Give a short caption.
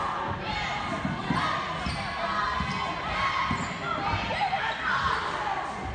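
A basketball bouncing on a hardwood gym floor amid voices that echo in the hall.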